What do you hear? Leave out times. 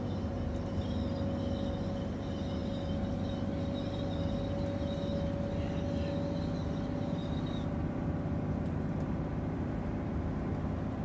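Double-decker bus's diesel engine and drivetrain running under way, heard from the upper deck: a steady drone with one tone rising slowly in pitch.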